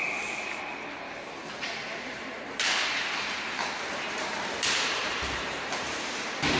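Ice hockey play in an echoing rink: sharp knocks of pucks, sticks and bodies against the boards, four in all over a murmur of voices, the loudest near the end.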